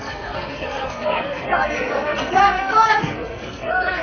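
Several spectators' voices talking over one another near the microphone: indistinct overlapping chatter in the stands of a football stadium.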